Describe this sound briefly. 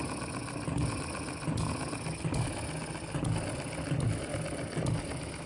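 Miniature single-cylinder hit-and-miss water-cooled model engine running.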